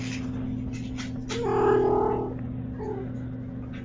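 A kitten meows: one loud meow about a second long near the middle, then a short, softer meow about three seconds in, over a steady low hum.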